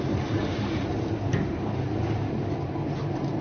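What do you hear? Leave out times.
CNC router's axis motors and ball screws running as the gantry moves a pen over the board.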